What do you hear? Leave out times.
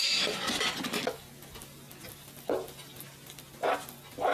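Wooden spoon stirring a chunky tomato sauce in a frying pan.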